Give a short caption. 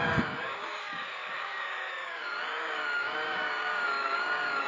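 Small electric motor of a My Very Own Pottery Wheel toy pottery wheel running under pedal control, a steady whirring whine. Its pitch dips and recovers several times, the motor slowing under the load of hands pressing and centering a ball of clay on the wheel head.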